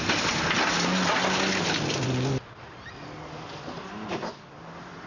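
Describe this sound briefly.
Rally car engines revving hard, their pitch climbing and dropping through gear changes as the cars pass at speed, over several cut-together passes.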